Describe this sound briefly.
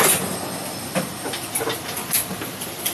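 Passenger door of a Puyuma express train being opened by hand: small latch clicks.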